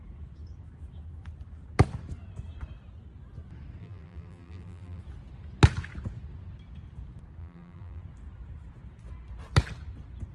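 Three volleyball spikes, each a sharp slap of a hand on a ball held up on a Tandem spike trainer, about four seconds apart. The middle hit is the loudest. A steady low rumble runs underneath.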